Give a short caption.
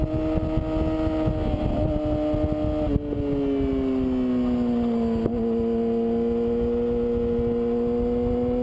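Inline-four sport bike engine running at high revs under riding, its pitch swelling and falling slowly through the bends.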